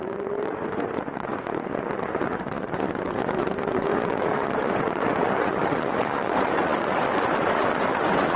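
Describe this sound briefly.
Subaru BRZ's flat-four engine pulling hard through the gears, its note rising in pitch several times, under heavy wind rush on the outside-mounted microphone that swells with speed.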